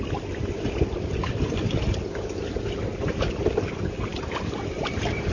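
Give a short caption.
Steady low rushing of wind and water outdoors, with scattered faint ticks and knocks.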